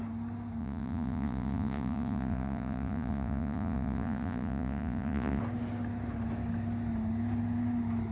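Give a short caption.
Heavy-equipment diesel engine running steadily at a constant pitch.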